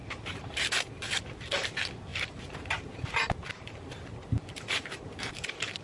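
Fresh ears of corn in their husks being handled and trimmed on a cutting board: irregular crackling and rustling of the dry husks, with a couple of dull knife knocks on the board.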